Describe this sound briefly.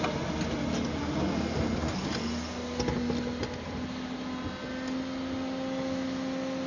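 Cat 330 tilter excavator at work.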